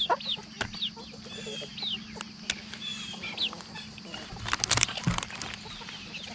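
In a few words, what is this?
chicken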